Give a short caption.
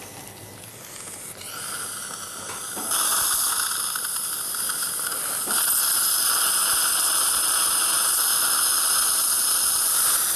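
Surgical suction hissing steadily, with the whine of an implant drill handpiece running through a guide sleeve.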